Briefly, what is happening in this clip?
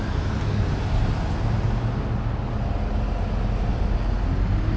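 Road traffic driving past: a diesel dump truck and cars with their engines running, a continuous low rumble, with engine hum rising and falling as vehicles pull through the intersection.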